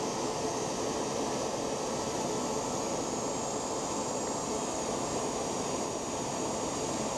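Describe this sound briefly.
3D-printed model gas-turbine jet engine running steadily at about 1 bar fuel pressure: a constant rush of air with a steady high whine, holding the same speed throughout.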